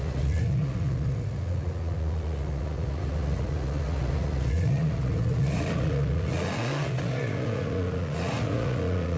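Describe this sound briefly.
1999 Chevy Silverado 1500's engine breathing through a Flowmaster muffler welded in place of the factory muffler, with the catalytic converters still in place.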